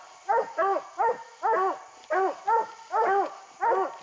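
Coonhound barking treed, a rapid chain of loud, ringing barks about two or three a second, the sign that the dog has a raccoon up the tree.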